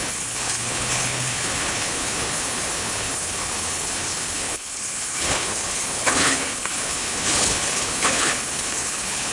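Chimichurri-marinated skirt steak sizzling in beef tallow on a hot steel flat-top griddle, a steady hiss. In the second half a metal spatula scrapes across the griddle a few times as the meat is spread and turned.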